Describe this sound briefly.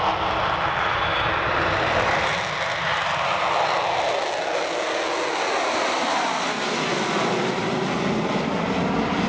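Avro Vulcan bomber's four Olympus turbojets at full power on the takeoff roll and climb-out: a continuous loud jet roar.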